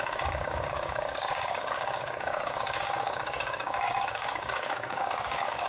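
Wilesco D3 toy live steam engine running fast, its oscillating cylinder and flywheel making a rapid, even mechanical ticking.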